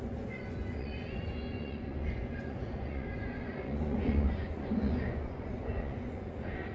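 Bangkok MRT Blue Line train heard from inside the carriage while running between stations: a steady rumble of wheels and car body with a constant motor hum, swelling louder about four seconds in.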